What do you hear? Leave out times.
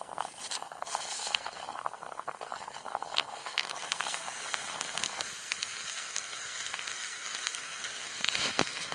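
Wood fire burning in a Bush Box LF titanium stove: crackling with a couple of sharp pops.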